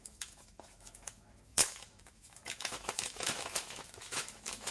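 Clear plastic protective wrap being peeled off a new smartphone, crinkling and rustling through the second half, with one sharp click a little under two seconds in.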